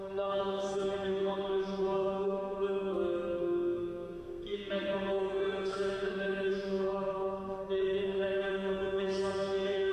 Sainte-Geneviève Church, Bordeaux, France - Catholic Christmas mass
Very end of a catholic mass for Christmas.
[Tech.info]
Recorder : Tascam DR 40
Microphone : internal (stereo)
Edited on : REAPER 4.54